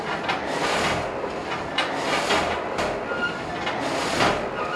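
Wind-driven sawmill machinery running: the reciprocating saw frame works up and down with a rhythmic rasping clatter about once a second.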